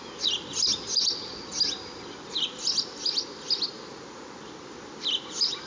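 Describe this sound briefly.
Swamp and jungle bird ambience: birds giving short high chirps, singly and in quick runs, over a low steady background hiss.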